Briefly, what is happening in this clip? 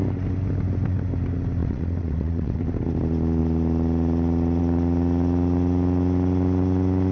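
2001 Yamaha FZS1000 Fazer's inline-four engine under way.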